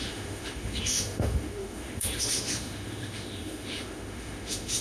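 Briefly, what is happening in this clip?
Scissors snipping chilli stems.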